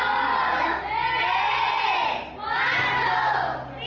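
A group of children shouting and cheering together in repeated phrases of about a second each, with a short break between phrases roughly every second and a half.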